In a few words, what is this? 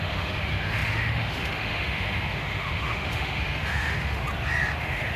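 bird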